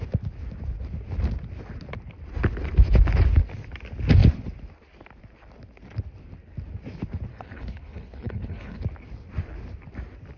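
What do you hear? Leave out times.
Camera microphone rubbing and bumping against clothing during a horseback ride.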